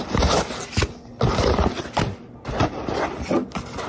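Cardboard shipping box being opened by hand: flaps and packaging scraping and rustling, with several sharp cardboard snaps and clicks.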